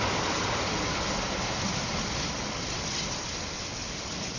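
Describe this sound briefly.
German class 01 Pacific steam locomotive 01 0509-8 running light with its tender.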